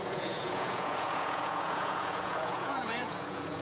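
Police helicopter overhead: a steady drone of engine and rotor noise, with voices near the end.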